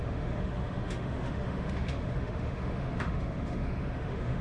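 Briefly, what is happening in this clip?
Cabin noise of a Dash 8-100 turboprop on the ground after shutdown: a steady engine drone with a whine that falls slowly in pitch as the engine spools down and the propeller slows nearly to a stop.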